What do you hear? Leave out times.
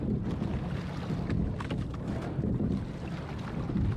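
Rowing boat under way.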